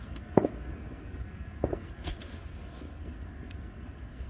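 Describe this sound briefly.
Gear being handled inside a tent: rustling and crinkling of tent fabric and a silver foil-faced sheet. Several sharp knocks or clicks are scattered through it.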